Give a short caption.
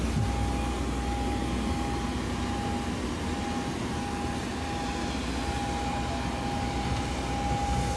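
Jet aircraft engine whine, steady.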